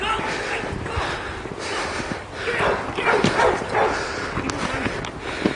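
A dog barking several times in short calls spread through the few seconds, mixed with distant shouting voices.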